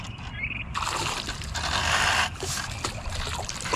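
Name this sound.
fish splashing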